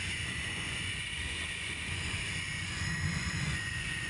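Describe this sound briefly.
Zip-line trolley (ZipTour) running fast along a steel cable.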